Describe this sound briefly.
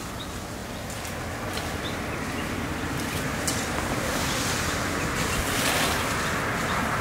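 Outdoor ambience.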